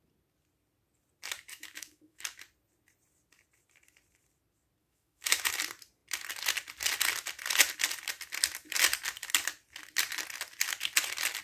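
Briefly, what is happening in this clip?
3x3 plastic speedcube being turned fast by hand: quick clacking and clicking of its layers in bursts with short pauses between.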